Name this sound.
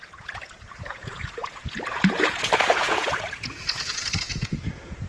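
water splashing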